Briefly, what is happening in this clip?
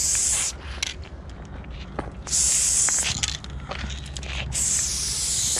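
Aerosol spray-paint can spraying in repeated bursts.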